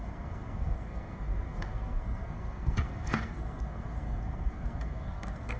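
Plastic vacuum-cleaner attachments being handled and set down: a few short plastic clicks and knocks, two close together about three seconds in, over a low handling rumble.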